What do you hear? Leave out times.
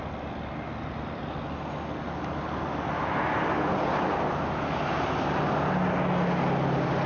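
Radial engine of a biplane running at low throttle on its landing approach, a steady drone under a rushing noise that swells and fades several times.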